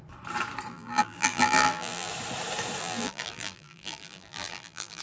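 Clinks and clanks of a stainless-steel water bottle and its metal lid being handled on a stone countertop, with a short ringing tone, in the first two seconds. A steady hiss follows for just over a second, then light ticks and rustles as packaged snack bars are picked out of a bin.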